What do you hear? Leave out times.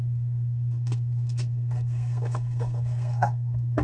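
A sealed cardboard trading-card box being cut open with a blade and handled: scattered light scrapes, taps and rustles.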